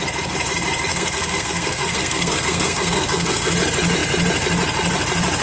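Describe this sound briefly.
Stuart Turner Swan twin-cylinder model marine steam engine running steadily on compressed air, with a fast, even mechanical rhythm.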